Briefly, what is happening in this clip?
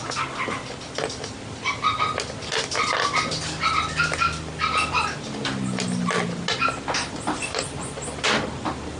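Irregular sharp clicks and taps of metal transistor cases and multimeter test probes being handled and set down on a wooden workbench while the transistors are tested.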